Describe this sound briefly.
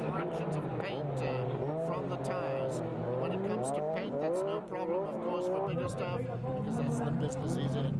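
Rallycross supercar engines at full race pace, the pitch rising and falling over and over with gear changes and corners, with scattered sharp cracks.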